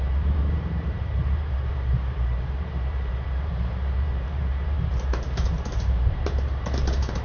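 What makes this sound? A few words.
hum and clicks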